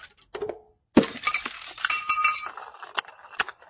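A brown glass bottle smashing on concrete steps: a small knock, then a sharp crash about a second in, with pieces of glass clinking and ringing for about a second and a half. A few separate ticks follow near the end.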